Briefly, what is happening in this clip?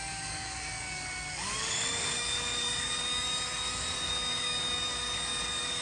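Drill spinning a rubber valve stem against a painted motorcycle saddlebag, rubbing off leftover reflector adhesive.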